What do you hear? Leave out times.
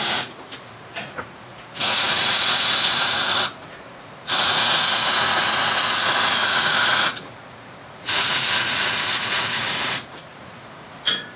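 MIG welder laying a series of short welds on steel tubing.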